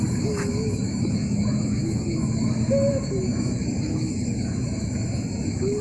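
Evening insect chorus, with crickets or similar insects keeping up a steady high-pitched trill. A few short, arched, lower calls come through about half a second in, around two and a half seconds in and near the end.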